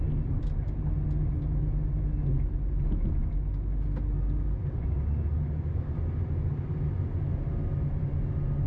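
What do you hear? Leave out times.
Doosan DL250 wheel loader's diesel engine running steadily under load, heard from inside the cab while it pushes snow with a sectional plow.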